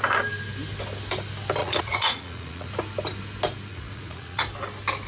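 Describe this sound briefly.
Ceramic bowls clinking and knocking against each other and the dish drying rack as they are lifted out and stacked, a run of sharp clinks scattered irregularly. A steady low hum runs underneath.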